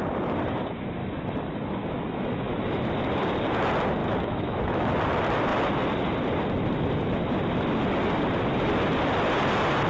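Wind rushing over the microphone of a skier's camera during a fast descent, a loud, dense, steady buffeting noise that grows a little louder about three and a half seconds in.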